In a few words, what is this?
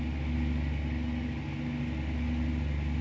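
boat engine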